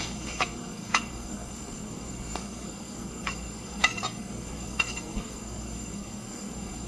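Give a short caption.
Metal palette knife clinking against a metal cake turntable while whipped cream is spread: about seven sharp clicks with a short ring.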